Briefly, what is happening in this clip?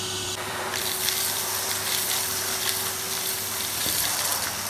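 Henry tub vacuum cleaner running steadily, its motor whine and hum under a dense crackle and rattle of gritty debris being sucked up through the metal wand.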